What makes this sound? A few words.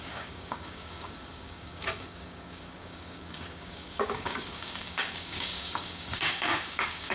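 frying pan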